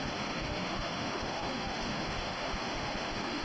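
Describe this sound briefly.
Steady rush of a waterfall and the cascading stream below it.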